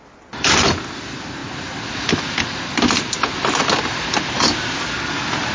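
A loud knock about half a second in, then a run of metallic clicks and rattles as a key turns in a door's cylinder lock and is pulled out.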